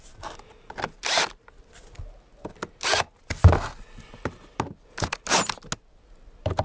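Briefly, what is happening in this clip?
Cordless drill-driver fastening the rear cover back onto a Bosch alternator.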